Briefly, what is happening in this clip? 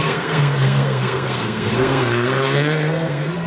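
Mitsubishi Lancer Evolution rally car's turbocharged four-cylinder engine at full throttle, its note climbing and dropping back several times as it changes up through the gears.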